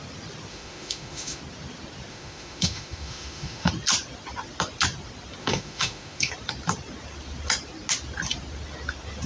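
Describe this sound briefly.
Slime being squished and stretched by hand, making irregular sharp clicks and pops, sometimes several in quick succession.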